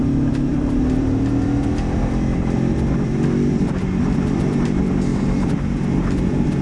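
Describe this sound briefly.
Motorcycle engine running at road speed, heard from on the bike with wind and road noise.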